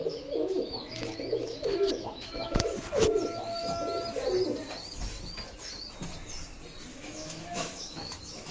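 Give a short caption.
Domestic pigeons cooing in a loft.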